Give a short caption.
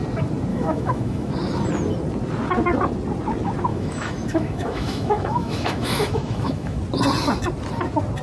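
Backyard chickens clucking, a string of short calls that rise and fall in pitch, with a few sharp taps here and there.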